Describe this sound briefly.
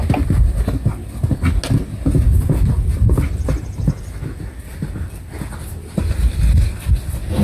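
Horse hooves thudding irregularly on the sandy arena footing, a horse moving close by.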